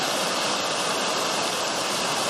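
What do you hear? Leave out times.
Fast-flowing rocky stream rushing and splashing over boulders in white-water rapids below Liffey Falls, a steady loud rush of water.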